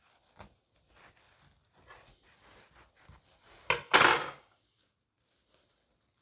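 Kitchen dishes and utensils being handled: soft knocks and scrapes, then a loud double clatter about three and a half seconds in.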